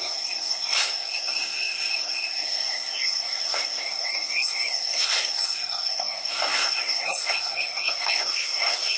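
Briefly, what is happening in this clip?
Outdoor ambience: a steady high insect drone with repeated bird chirps and scattered clicks and knocks.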